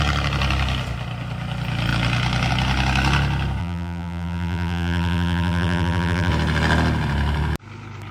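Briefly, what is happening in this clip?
Heavy diesel engines of earthmoving machines, a bulldozer and dump trucks, running and working, rising and falling in pitch.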